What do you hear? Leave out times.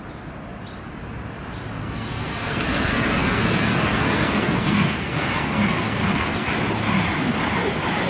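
Diesel train running through the station.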